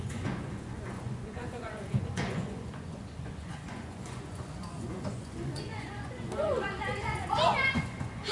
Jardin de l'observatoire, Av. Camille Flammarion, Toulouse, France - child playing in the park
child, playing, park, run, creaming, parent, tal
Captation ; Zoom h4n